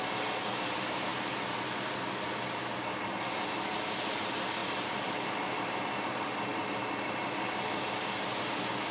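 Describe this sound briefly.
Concrete mixer truck's diesel engine running steadily at idle.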